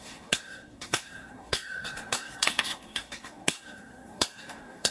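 Hand hammer striking red-hot leaf-spring steel on an anvil, forging a billhook blade. About ten blows come at a steady pace, roughly one every half second or so, and most leave a high ringing tone from the anvil.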